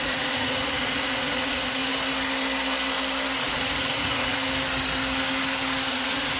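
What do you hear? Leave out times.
Handheld electric mixer running steadily with a constant motor whine, its whisk beating a thin lotion mixture in a stainless steel bowl to thicken it.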